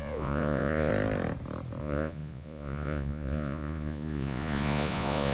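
Dirt bike engine revving hard under load as it churns through deep mud, the pitch rising and falling over and over and holding steadier near the end.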